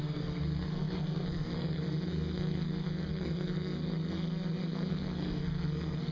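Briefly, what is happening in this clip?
DJI F450 quadcopter's four electric motors and propellers buzzing steadily, heard close from the camera on the frame, with the pitch wavering slightly as the motor speeds are adjusted in flight.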